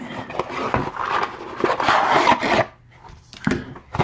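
Rubbing and rasping of a small product package being handled and opened by hand, swelling past the middle and then stopping, followed by a few light clicks near the end.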